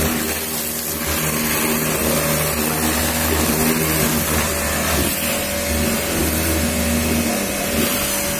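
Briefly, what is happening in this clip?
Pressure washer running steadily: its pump motor hums under the hiss of the water jet spraying against a car's body panels.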